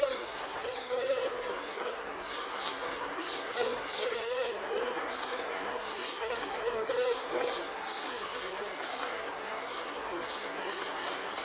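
Birdsong: many short, high chirps over a steady hiss, with a low cooing call repeated several times in the first half.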